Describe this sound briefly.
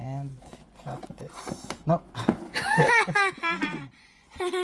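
People talking and laughing; the recogniser caught no clear words.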